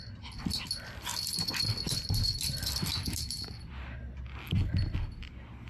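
Chihuahua puppy making small playful vocal noises while romping, with a light jingling, likely from her harness tag, and a couple of soft thumps, the loudest about four and a half seconds in.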